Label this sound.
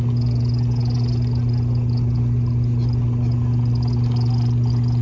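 turboprop aircraft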